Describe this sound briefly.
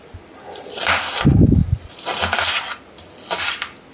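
Kitchen knife dicing a red onion on a cutting board.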